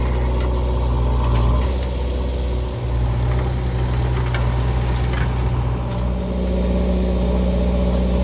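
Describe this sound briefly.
Diesel engines of a JCB 3DX backhoe loader and tractors running steadily, the engine note shifting several times as the loader works.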